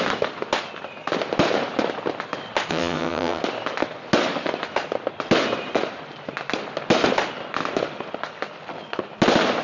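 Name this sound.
fireworks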